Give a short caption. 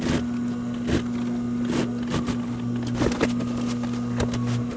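Industrial sewing machine running while clear vinyl and soft-top fabric are stitched together: a steady motor hum, with a lower hum that comes and goes as the machine stitches in short runs. Irregular clicks and rustles come from the stiff vinyl and fabric being handled.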